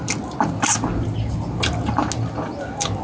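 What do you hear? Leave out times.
Close-miked mouth sounds of a man sucking curry sauce off his fingers and chewing: irregular wet smacks and clicks.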